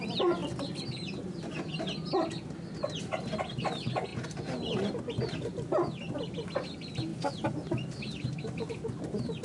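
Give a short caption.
Chickens clucking: a handful of short, louder calls, spread through the clip, over a continual faint twitter of high chirps and a low steady hum.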